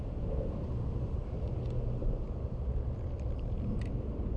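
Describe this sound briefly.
Steady low rumble of road traffic, with a few isolated sharp clicks.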